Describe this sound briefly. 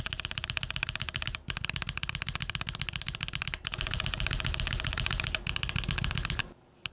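Akko POM mechanical keyboard switches, stock and lubed, typed on rapidly: dense runs of key clicks in short back-to-back clips.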